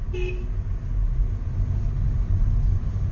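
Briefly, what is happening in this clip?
Steady low road and engine rumble inside a moving car, with three short horn toots.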